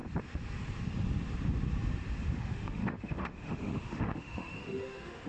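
Tobu 500 series Revaty electric limited express pulling out and gathering speed, with its motors and wheels running and rumbling steadily. A faint high whine rises slightly in pitch about halfway through.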